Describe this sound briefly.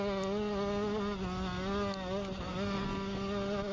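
KTM SX 125 single-cylinder two-stroke engine at high revs under load, its pitch wavering as the throttle is worked.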